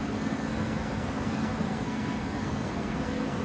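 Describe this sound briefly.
Horizontal hydraulic baling press running: a steady machine hum with one constant low tone over an even wash of mechanical noise.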